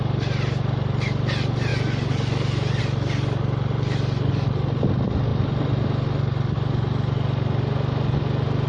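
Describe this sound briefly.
A vehicle engine running while driving along a road.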